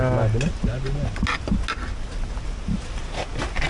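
A metal spoon clinking and scraping against a steel bowl and cooking pot as food is served, a few sharp knocks, the loudest two about one and a half seconds in and half a second apart.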